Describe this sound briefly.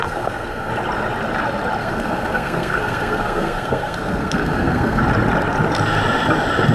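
Muffled underwater sound heard through a GoPro's waterproof housing: a scuba diver's regulator breathing.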